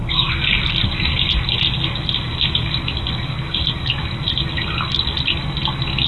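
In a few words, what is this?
water tap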